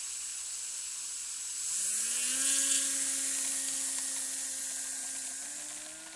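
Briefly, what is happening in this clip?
Electric inrunner motor and folding propeller of an RC model Cessna 177 throttling up for a takeoff run.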